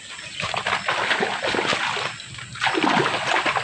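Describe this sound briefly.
Water splashing and sloshing in irregular bursts as a buzzbait lure is reeled across the surface of shallow floodwater.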